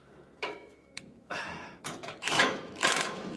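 Cordless impact wrench driving and tightening the bolts of a truck's receiver hitch bracket, after a few light clicks, in several short bursts of rapid hammering in the second half.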